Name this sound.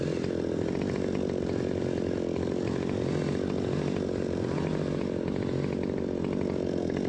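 chainsaw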